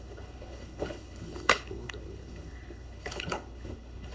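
Plastic earbuds charging case and its packaging being handled: scattered light clicks and taps, with one sharp click a little under one and a half seconds in, over a low steady hum.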